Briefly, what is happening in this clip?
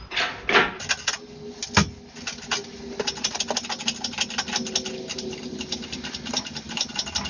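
Workshop engine crane being wheeled across the floor with a heavy milling-machine turret top hanging from its chain.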